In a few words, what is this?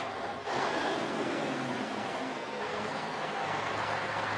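truck engine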